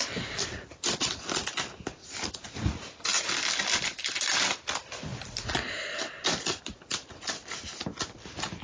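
Trading cards and their plastic packaging being handled by hand: an uneven run of quick clicks, crinkles and rustles.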